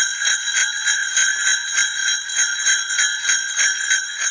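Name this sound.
sleigh bells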